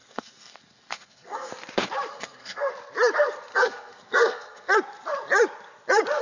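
Cur hunting dog barking over and over, a steady run of loud barks about two a second that starts about a second in, typical of a hog dog barking at a hog.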